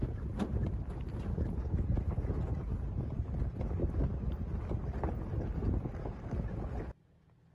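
Heavy wind buffeting on the microphone of a truck driving a dirt trail, with scattered knocks and clicks. About seven seconds in it cuts off suddenly to a faint, low, steady engine hum.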